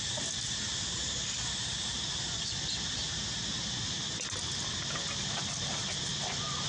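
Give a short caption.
Steady outdoor background: a high, even insect drone over a low rumble.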